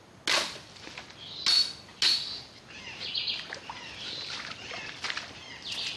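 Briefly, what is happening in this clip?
Sharp cracks and knocks with rustling between them: bamboo and leaves being cut and handled while a shelter is built.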